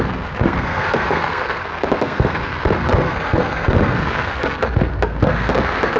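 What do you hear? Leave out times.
Aerial fireworks display: a dense, unbroken run of bangs and crackling from shells bursting one after another.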